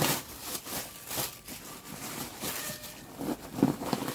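Paper stuffing crinkling and rustling in irregular bursts as it is handled and pulled out of a new backpack.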